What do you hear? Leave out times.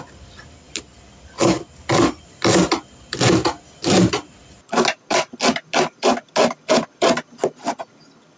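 Kitchen knife chopping cabbage on a cutting board.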